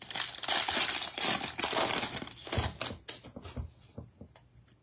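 Baseball card pack wrapper crinkling as it is torn open and handled, loudest about one and a half seconds in, then a few lighter crackles.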